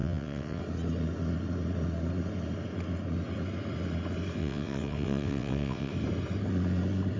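A steady low motor drone with a constant background of outdoor noise.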